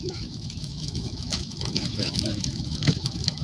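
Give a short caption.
Log bonfire burning, crackling with scattered sharp pops.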